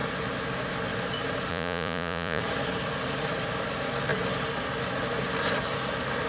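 Steady hum and hiss of a kitchen stove area while a stir-fry of vegetables and shredded chicken cooks in a cast iron skillet, with a couple of faint clicks about two and a half and four seconds in.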